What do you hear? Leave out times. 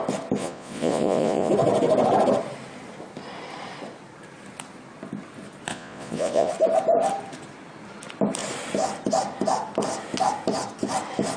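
Hand rubbing a toner-printed transfer sheet face-down onto cotton-linen canvas over a wooden table.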